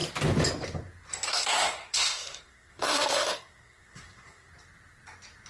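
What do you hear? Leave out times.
Dillon RL550B progressive reloading press being cycled by hand to load .223 cartridges: metallic clanks and clicks from the press stroke, with brass cases and bullets clinking.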